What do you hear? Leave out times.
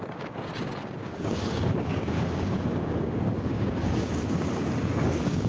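Wind buffeting the microphone of a camera moving along a road, over the rush of travel.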